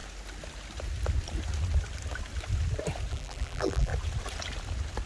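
Shallow water sloshing and trickling as someone gropes for fish by hand in the mud, over a low rumble, with a few small splashes and clicks.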